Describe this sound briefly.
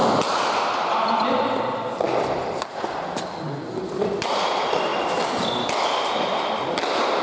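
A rally of Basque pelota: the hard ball strikes the walls and floor of the indoor court again and again with sharp knocks that ring out in the hall, amid players' calls.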